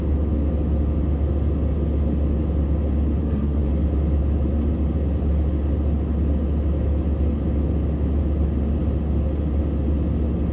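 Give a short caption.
Jet airliner cabin noise in flight: a loud, steady low rumble of engines and rushing air, with a faint steady whine above it.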